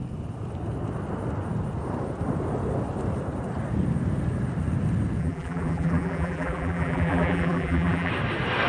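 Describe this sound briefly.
A-10 Thunderbolt II's two TF34 turbofan engines on a low pass.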